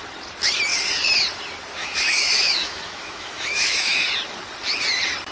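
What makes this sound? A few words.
songbird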